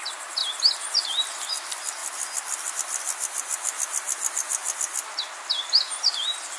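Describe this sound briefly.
Nature-sound recording.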